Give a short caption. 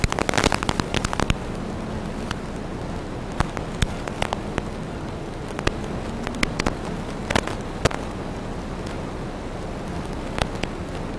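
Static on the audio of an FPV video feed.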